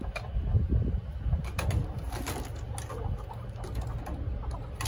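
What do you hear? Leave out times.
Chickens in a coop calling softly while a chicken hook is worked in among them to catch a rooster by the leg.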